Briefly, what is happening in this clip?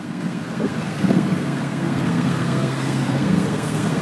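Steady engine hum of street traffic with wind buffeting the microphone on a moving motorbike.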